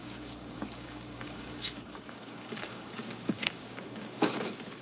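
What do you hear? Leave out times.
Steady hiss with scattered crackles and pops from smouldering, freshly hosed fire wreckage.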